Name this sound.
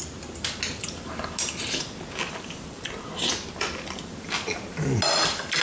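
cutlery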